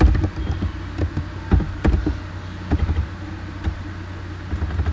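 Computer keyboard being typed on, irregular key clicks, over a steady low hum.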